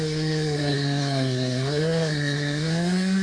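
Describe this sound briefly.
Two-stroke chainsaw cutting wood, running at high revs. Its engine note drops sharply and climbs back several times.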